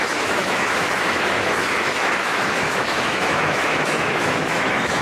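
An audience applauding steadily, a dense patter of many hands clapping. It welcomes the next speaker to the floor.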